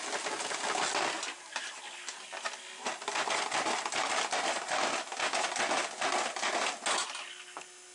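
A homemade crawler bot, driven by a vibrating electric toothbrush motor, clatters irregularly against a wooden desk as its stick frame and CD wheels shake. The clatter stops near the end, leaving the steady buzz of the toothbrush motor.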